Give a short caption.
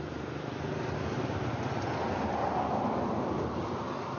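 Road traffic.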